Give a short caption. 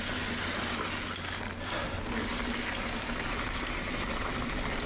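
2017 Kona Honzo hardtail mountain bike rolling fast down a dirt trail: steady tyre noise over dirt and leaves with wind rushing on the chest-mounted microphone and occasional knocks over bumps.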